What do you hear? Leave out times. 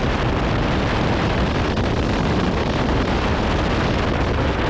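Steady wind noise on the camera microphone of a Honda motorcycle riding at highway speed.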